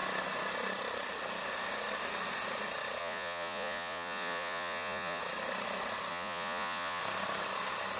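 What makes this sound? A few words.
core drill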